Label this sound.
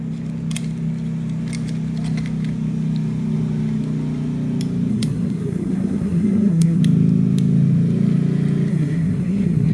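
engine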